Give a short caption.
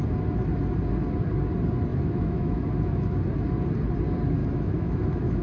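Cabin noise inside an Airbus A220-300: a steady rumble of its Pratt & Whitney geared turbofan engines and airflow, with a faint wavering whine above it.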